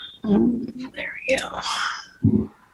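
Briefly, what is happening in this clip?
Soft, half-whispered speech over a video-call link, a few muttered words.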